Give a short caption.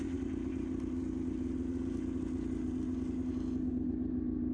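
A 2002 Arctic Cat ZR 800 snowmobile's two-stroke twin engine running under way.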